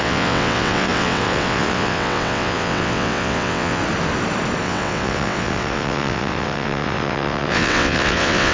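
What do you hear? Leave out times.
Onboard audio of a Mini Talon RC plane gliding in to land: loud wind rush over the airframe with a thin high whine that slowly falls in pitch.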